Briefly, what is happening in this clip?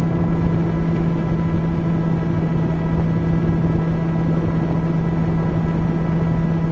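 Camera drone's electric motors and propellers humming steadily, heard from on board the aircraft: one low steady pitch with a stack of higher tones above it.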